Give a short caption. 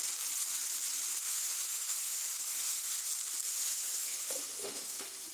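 Soya chunks frying in shallow oil under a glass lid, a dense high-pitched sizzle with the oil spattering.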